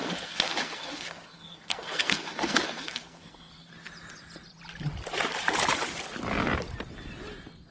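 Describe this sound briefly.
A hooked bass thrashing at the surface beside a kayak.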